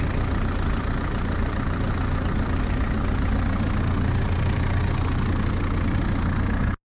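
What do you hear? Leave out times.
VM four-cylinder turbodiesel engine of a classic Range Rover running steadily, just brought back to life on a borrowed battery after sitting in a scrapyard.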